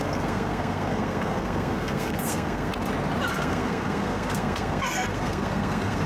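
Steady low drone of a bus engine heard from inside the passenger cabin, with a few brief higher-pitched sounds over it.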